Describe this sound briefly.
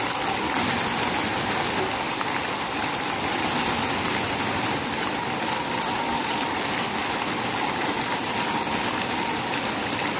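Indoor fountain: many vertical water jets falling back into a shallow pool, a steady splashing rush of water.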